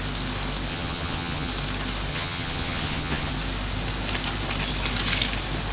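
Croissant-shaped yeast doughnuts deep-frying in a pan of hot oil: a steady sizzle of small bubbles, with a few louder crackles near the end.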